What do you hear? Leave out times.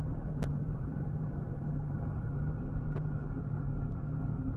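Deep, steady rumbling drone with a constant low hum under it: a space-ambience 'planet sound' track.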